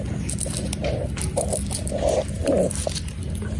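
Soft, muffled rustling and crumbling as fingers work loose potting soil off succulent roots, in short strokes about twice a second, over a steady low hum.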